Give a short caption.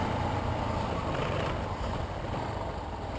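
Yamaha Lander 250's single-cylinder engine running under way through city traffic.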